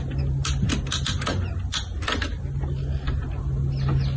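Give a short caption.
Irregular sharp plastic and metal clicks and rattles as a road bike is clamped and strapped into a rear-mounted bike carrier's wheel rail and frame arm, coming in two busy flurries, over a steady low hum.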